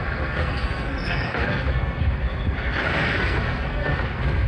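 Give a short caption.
Automated side-loader garbage truck with its engine running low and steady as the hydraulic arm lifts a wheeled trash bin.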